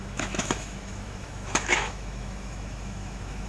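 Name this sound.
clicks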